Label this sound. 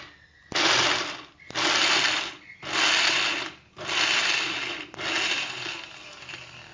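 mixer grinder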